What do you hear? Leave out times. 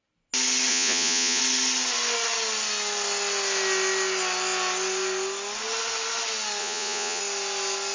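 A few clicks.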